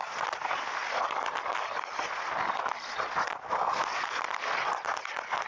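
Wind rushing and buffeting over an action camera's microphone while riding along a road, with frequent crackles and pops.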